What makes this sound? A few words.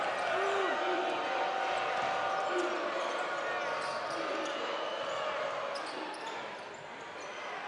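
basketball game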